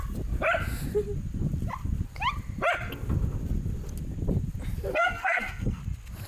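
Young black dog barking repeatedly in short, high-pitched barks and yelps, the loudest near the end.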